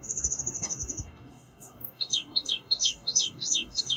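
Bird chirping: a fast, high trill lasting about a second, then, in the second half, a quick run of short chirps that each fall in pitch.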